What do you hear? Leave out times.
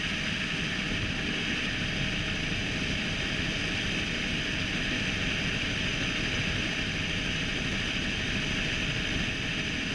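Helicopter in flight, heard from on board: steady engine and rotor noise with a few constant high tones running through it, unchanging in level.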